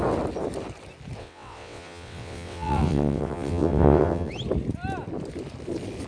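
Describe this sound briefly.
Horses walking over grass and dirt, their hooves clip-clopping, with wind gusting on the microphone.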